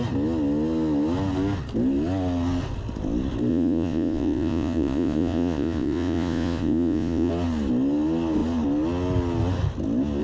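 KTM EXC 300 two-stroke enduro bike's single-cylinder engine revving up and down repeatedly under load while climbing a steep dirt trail, heard from on board.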